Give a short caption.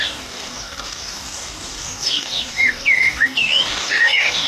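Songbirds chirping in short bursts.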